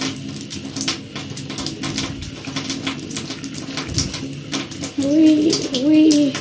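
Water dripping and splashing in small irregular taps in a tiled bathroom. A short hummed voice sound comes twice, about halfway through.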